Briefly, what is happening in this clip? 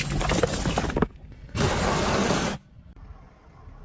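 A car tyre rolling over and crushing liquid-filled plastic objects (rubber gloves, plastic bottles, balloons) in a series of cut-together clips.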